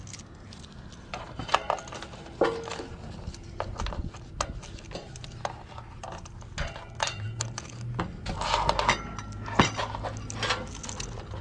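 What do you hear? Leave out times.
Irregular clicks, rattles and scrapes from handling a heat pump's plastic condenser fan top and feeding the new fan motor's wiring conduit through its grille, over a low steady hum.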